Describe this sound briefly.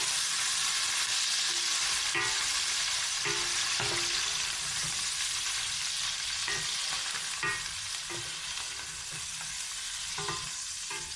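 Sliced onions, capsicum and green garlic shoots sizzling in hot oil in a metal pot, stirred with a wooden spoon that knocks against the pot a few times.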